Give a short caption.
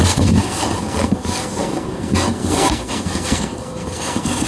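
A cat moving about in and against a cardboard box: irregular scuffs, rustles and dull knocks on the cardboard.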